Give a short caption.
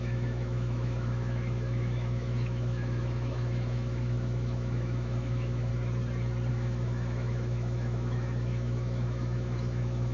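Steady mains-frequency hum from running aquarium equipment.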